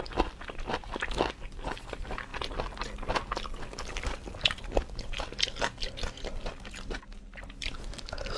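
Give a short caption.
Close-miked chewing and biting of deboned chicken feet in sauce: a dense run of crunchy, wet bites and chews.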